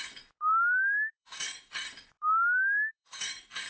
Cỗ Máy Hoạt Hình
Audacity:
• Copy 1 from 1.619s to 2.030s
• Copy 2 from 5.480s to 5.879s
• Create→Add New→Stereo track (right)
• Paste copy 1 (at 0.000s)
• Paste Copy 2 (at 0.410s)
• Generate→Silence… (at end: 0.810s)
Duration: 00h 00m 00.100s
• Generate→Chirp... (at 0.910s)
- Waveform: Sine
- Start
Frequency: 1200
Amplitude: 0.7
- End
Frequency: 1800
Amplitude: 0.4
- Interpolation: Linear
- Duration 00h 00m 00.700s
• Effect→Fade In (from 0.910s to 0.982s)
• Effect→Fade Out (from 1.540s to 1.610s)
• Generate→Silence… (at end:1.610s)
Duration: 00h 00m 00.200s
• Effect→Repeat
Number of repeats to add: 9